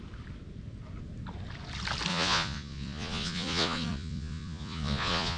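Water splashing and sloshing in shallow paddy water, over a steady low rumble. A sharp thump comes about two-thirds of the way through.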